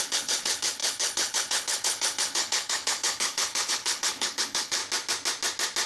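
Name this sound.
sieve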